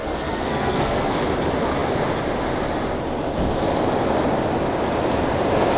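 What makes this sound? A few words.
rain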